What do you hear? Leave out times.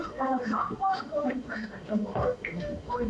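Crunchy Fuego Takis rolled tortilla chips being chewed.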